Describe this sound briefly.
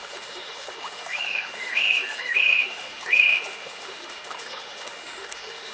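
Steady rush of running water, like a stream.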